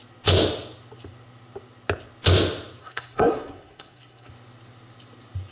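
Mallet blows tapping a transmission output shaft seal into a Yamaha YL1 engine case: two hard strikes about half a second and two seconds in, each with a short ring-out. Lighter knocks fall between them, and two softer taps come near the end as the seal seats.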